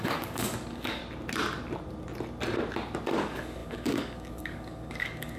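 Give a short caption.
Boiled crawfish being cracked and peeled by hand: an irregular run of sharp shell cracks and crinkles.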